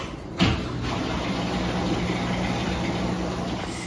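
Steady background noise with a low hum, broken once just over half a second in by a sharp thump.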